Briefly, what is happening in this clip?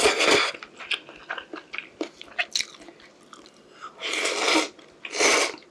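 Close-miked chewing of a mouthful of kimbap, with many small wet clicks of the mouth.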